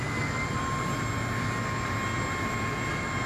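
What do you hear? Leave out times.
Bucket truck's engine and hydraulic boom running.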